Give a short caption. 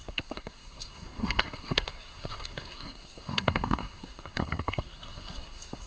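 Water splashing and sloshing in bursts as a hooked trout thrashes at the surface near a landing net, over a low rumble with many small knocks of handling on the camera.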